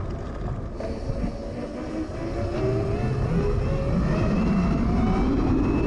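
Electric drive of a Razor RSF650 converted with an Electro & Co. 5000 W kit on a 72 V battery, whining and rising steadily in pitch as the bike accelerates hard from about 10 to 26 mph. Heavy wind buffeting on the microphone.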